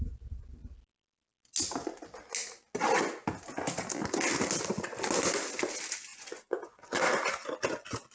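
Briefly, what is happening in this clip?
Cellophane shrink-wrap crinkling and tearing as it is stripped off a trading-card blaster box, with cardboard flaps opened and packs and cards rustled.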